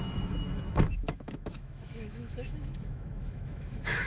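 Low steady hum of a pickup truck idling, heard inside the cab. A high steady tone stops about a second in at a sharp knock, the loudest sound, followed by a few quick clicks.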